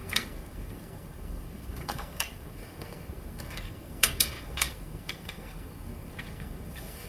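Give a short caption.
Scattered light clicks and taps, about half a dozen.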